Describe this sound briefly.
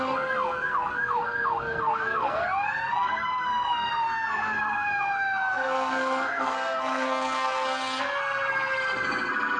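Fire truck sirens.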